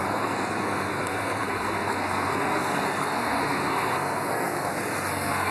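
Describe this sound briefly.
The Cummins ISL diesel engine of a 2005 New Flyer D40LF transit bus idling steadily, heard close to its rear engine grille.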